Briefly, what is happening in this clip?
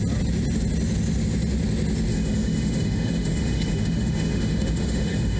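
Cessna 172's engine and propeller heard from inside the cabin, running steadily on the landing approach.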